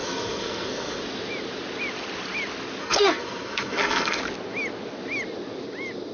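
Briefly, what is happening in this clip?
Beach ambience: steady wash of surf, with a short chirping bird call repeated again and again.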